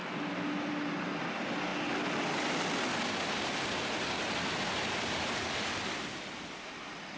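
Shinkansen bullet train passing through the station at speed: a loud rushing noise of air and wheels that builds over a few seconds and drops off sharply about six and a half seconds in as the train clears.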